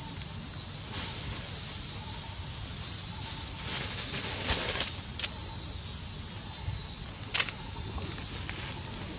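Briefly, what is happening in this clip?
Steady, high-pitched insect chorus.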